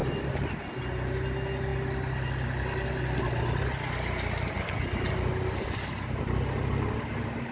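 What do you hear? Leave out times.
2020 Linde H35D-01 diesel forklift's engine running and revving up and down as the truck drives about.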